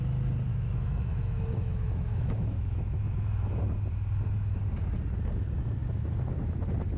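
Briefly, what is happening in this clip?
2020 Indian Challenger's liquid-cooled V-twin running steadily at cruising speed.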